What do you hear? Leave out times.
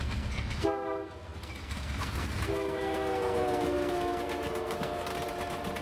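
Amtrak GE P42 diesel locomotive's horn sounding in four blasts.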